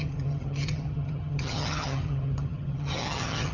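Rotary cutter blade rolling through cotton fabric against an acrylic ruler on a cutting mat, two long cutting strokes about a second apart, the second a little longer.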